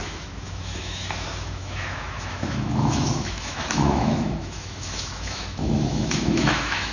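Great Dane puppy growling in short low bursts while tugging at a stuffed toy, starting a little under three seconds in and coming about four times. It is a playful "little puppy growl".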